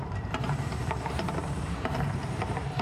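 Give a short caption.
Mirage volcano show eruption: a loud, steady deep rumble with many sharp cracks and hits over it, the show's percussive eruption soundtrack mixed with the gas fireballs going off.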